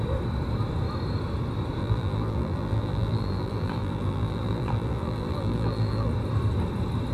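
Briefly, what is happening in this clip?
Grasshoppers stridulating: a steady, rhythmic high chirping that repeats evenly, over a constant low rumble.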